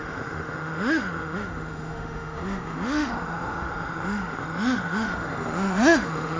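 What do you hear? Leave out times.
Radio-controlled car's small engine idling steadily, with about ten short throttle blips that rev it up and let it fall straight back to idle.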